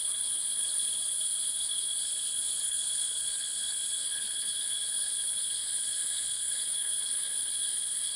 油茶園, 五城村 Yuchih Township - early morning
Cicada sounds, Birds called, early morning
Zoom H2n MS+XY +Spatial audio
Nantou County, Yuchi Township, 華龍巷43號